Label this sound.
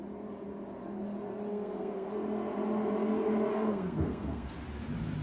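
race car engine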